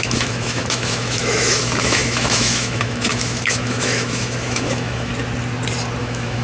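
Paper mailer envelope and play-money bills being handled: crinkling and rustling with scattered light clicks and taps, busiest in the first half. A steady low hum runs underneath.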